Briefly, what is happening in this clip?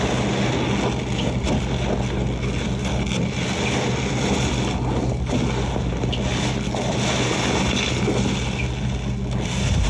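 Soapy sponge being squeezed and worked with dish soap: wet squishing with irregular crackling suds and small clicks.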